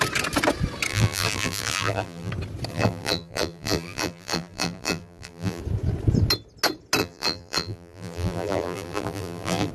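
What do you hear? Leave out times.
Hand wrenches clinking and tapping on the steel of a truck's clutch bell housing.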